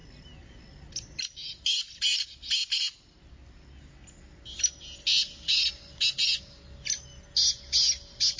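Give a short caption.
Caged francolins (teetar) calling in a calling contest.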